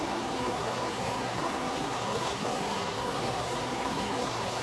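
Hamburger patties sizzling steadily in a frying pan, with a few faint light ticks.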